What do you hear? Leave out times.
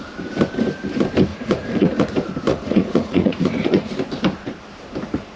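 Hand screwdriver undoing the screws of caravan window catches: irregular small clicks, scrapes and knocks of the tool and the plastic catch, with a few sharper knocks.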